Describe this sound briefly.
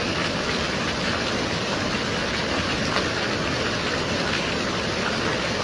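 Gentle steady rain: an even hiss of falling rain with a few slightly sharper drop ticks.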